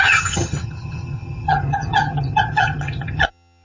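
A high-pitched laugh trailing off, then a quick run of short squeaky yelps, about five a second, over a low hum, cut off abruptly.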